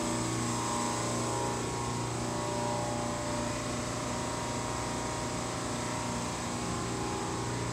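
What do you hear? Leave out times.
Container ship engine room machinery running: the slow-speed two-stroke main diesel engine and auxiliary machinery make a loud, steady drone with a constant low hum and a hiss across all pitches.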